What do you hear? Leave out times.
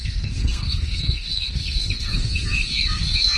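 A colony of baya weavers chattering while they build their nests: many short, high chirps overlapping without a break.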